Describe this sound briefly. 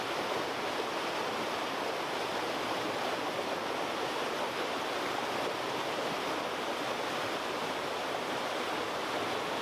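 Small waterfall splashing and cascading over rocks into a shallow pool: a steady rushing of water.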